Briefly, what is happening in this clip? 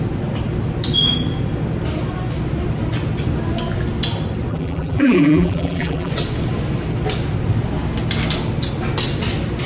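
Crab shells being cracked and picked apart by hand, with scattered sharp clicks and snaps and soft wet eating noises over a steady low hum.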